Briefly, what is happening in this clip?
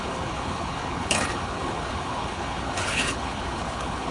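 Metal kitchen tongs clinking against a ridged grill pan and a plate as grilled mango slices are lifted off the pan: a few sharp, separate clinks spread through a quiet stretch.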